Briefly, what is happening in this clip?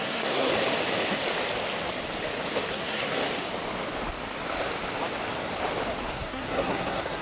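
Sea surf washing against concrete breakwater blocks, a steady rush of water that swells a little and eases.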